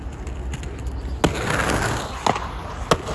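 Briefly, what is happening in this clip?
Inline skates on concrete: wheels rolling with a rough steady noise, broken by about a dozen sharp clacks as the skates land from jumps and strike ledges.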